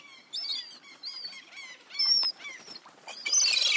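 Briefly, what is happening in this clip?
Gulls calling.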